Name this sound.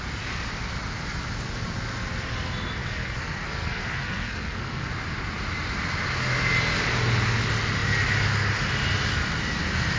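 engine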